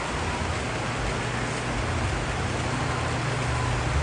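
Steady background noise with a low, even hum and no distinct events: room tone.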